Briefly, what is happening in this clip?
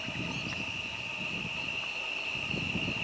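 Insects droning steadily in one high tone.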